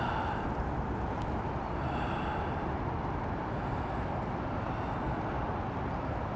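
Steady city traffic noise from the road bridge and nearby roads, with two short high-pitched calls, one at the very start and one about one and a half seconds in.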